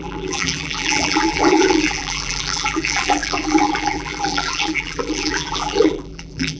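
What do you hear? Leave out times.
Running water with hands splashing it onto the face, rinsing off shaving lather, in irregular splashes.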